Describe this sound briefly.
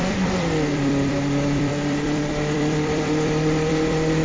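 Formula Vee's air-cooled Volkswagen flat-four engine heard from on board.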